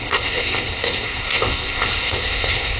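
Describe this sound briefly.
Leeks and chorizo sizzling in oil in a clay flameware pot.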